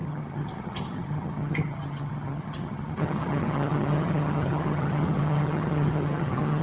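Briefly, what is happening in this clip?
Short sharp clicks of plastic lug nut caps being pulled off a wheel with a cap removal tool.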